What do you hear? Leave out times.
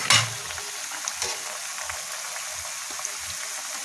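Ragi-battered banana fritters (pazham pori) deep-frying in hot oil with a steady sizzle. A few sharp clicks of a metal slotted spatula against the pan.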